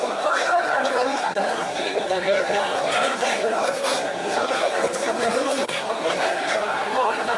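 Crowd chatter: many men talking at once in overlapping, unintelligible voices, steady throughout, in a large hall.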